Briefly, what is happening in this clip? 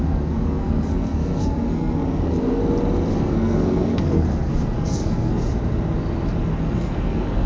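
A car driving, heard from inside the cabin: steady engine and road rumble, with the engine pitch rising and falling a few times as the car speeds up and eases off, and a few light clicks.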